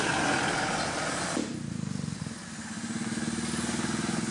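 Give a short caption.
Toyota Land Cruiser 4x4 engine running as the vehicle drives off-road.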